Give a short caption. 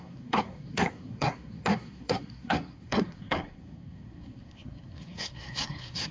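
Cleaver chopping on a thick round wooden chopping block.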